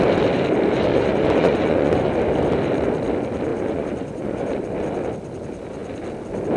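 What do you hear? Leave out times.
Wind noise on a ContourHD action camera's microphone, which is covered with plastic film tape to damp it, on a road bike moving at speed.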